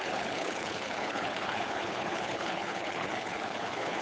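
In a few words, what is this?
dragster engine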